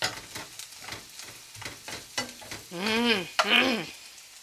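Wooden spatula stirring and scraping sliced onions, garlic and curry leaves sizzling in oil in a non-stick frying pan, with frequent clicks of the spatula against the pan as the onions fry crisp. A woman's voice sounds briefly about three seconds in.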